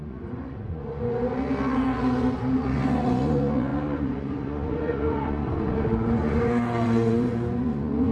Leicester, UK - british superbikes 2002 ... superbikes ...
british superbikes 2002 ... superbike free practice ... mallory park ... one point stereo mic to minidisk ... date correct ... time not ...
England, United Kingdom, 14 September, 11:00